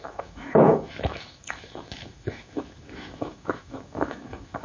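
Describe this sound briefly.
Close-miked eating sounds: wet lip smacks and many small chewing clicks as a mouthful of pizza is chewed with closed lips.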